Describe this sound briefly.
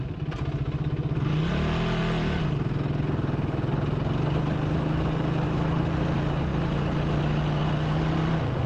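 Small off-road vehicle engine running steadily at low speed.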